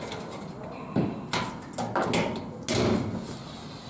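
A rolling whiteboard being handled: several sharp knocks and clacks, the loudest about three seconds in.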